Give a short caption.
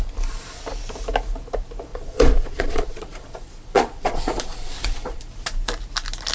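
Trading-card boxes and packs being handled on a tabletop: several sharp knocks as boxes and stacks of packs are set down, and plastic-foil pack wrappers crinkling and tearing open.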